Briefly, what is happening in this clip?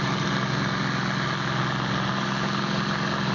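Farm tractor's diesel engine under full load pulling a weighted sled, running loud and steady.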